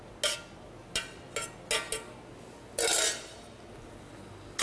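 Glass preserving jar and kitchen utensils clinking and knocking as the jar of eggs is filled with brine: a quick run of sharp clinks, a longer rattling burst about three seconds in, and one more knock near the end.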